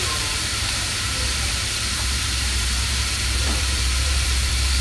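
Sliced vegetables sizzling steadily in hot oil in a wok, with spices just sprinkled in.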